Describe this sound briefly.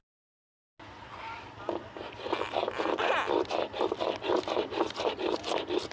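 Stone roller (batta) rubbed back and forth on a flat stone slab (sil), grinding green chillies, garlic and mustard seed into a masala paste.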